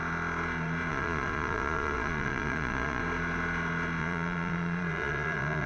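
Motorcycle engine running at a steady cruising speed, holding an even pitch, over a constant rush of wind and road noise.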